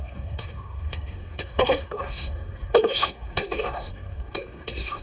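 A metal spatula scrapes and knocks against a stainless steel bowl in several quick strokes, some leaving a short metallic ring, as sliced vegetables are scraped into a hot pot. A faint frying sizzle runs underneath.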